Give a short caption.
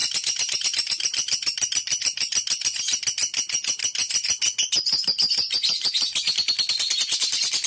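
Lovebird 'ngekek': a long, unbroken, rapid chattering trill of short high notes, shifting slightly in pitch a couple of times. This is the extended chatter that Indonesian lovebird keepers play as a master recording to provoke other lovebirds into ngekek.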